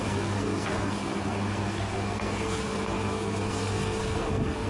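Steady machine hum, with a higher tone joining about halfway, and a few faint light clicks.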